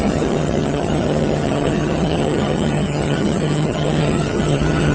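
Steady background din of a large exhibition hall, with a constant high hiss and no distinct events.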